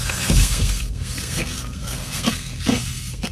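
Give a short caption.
A person chewing a mouthful of cheeseburger topped with crunchy corn tortilla bites, with small soft crunches and clicks.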